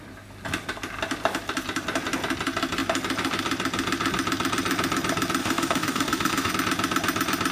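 Wilesco D406 model steam traction engine starting about a second in after its flywheel is turned over by hand, then running fast with a rapid, even chuffing beat. It is belt-driving a Baker fan, which puts a load on the engine.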